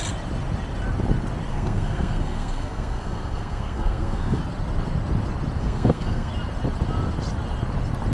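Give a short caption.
Low, steady engine and road rumble of a taxi driving through city traffic, with a few short pitched sounds from the traffic around it.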